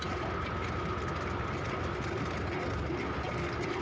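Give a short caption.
Massey tractor running steadily under load, driving a PTO post hole digger auger that is boring into hard, stony soil. A steady whine sits over the engine and grinding.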